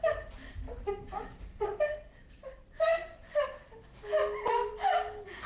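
A woman laughing in short, repeated bursts.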